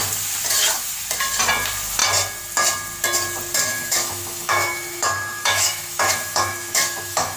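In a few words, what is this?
stir-frying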